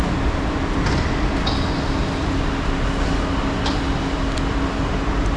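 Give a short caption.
Steady low background rumble with a constant low hum underneath, and a few faint clicks.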